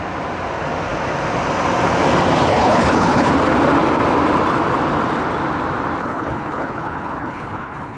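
A car driving past close by: tyre and engine noise swells to a peak about three to four seconds in and fades as it moves off down the road.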